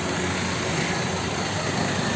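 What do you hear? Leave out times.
Road traffic wading through a flooded street, heard from inside a car.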